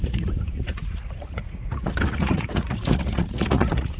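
Wind buffeting the microphone over choppy water around a kayak, with a busy run of clicks and knocks from about two seconds in until near the end.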